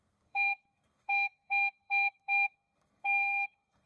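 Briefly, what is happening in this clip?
Beeps from a W2 Wi-Fi/GSM alarm control panel as keys on its touch keypad are pressed.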